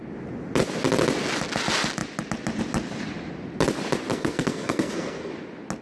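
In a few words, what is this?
firework cake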